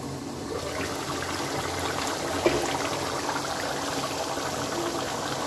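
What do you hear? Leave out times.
Thick beef karahi gravy bubbling and spluttering in the pan as its water cooks down nearly dry, with a couple of sharp clicks.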